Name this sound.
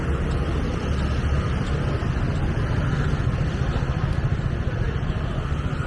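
traffic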